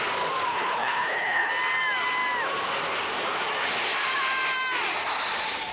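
Several log flume riders screaming and whooping together in long, held cries over a steady rushing noise.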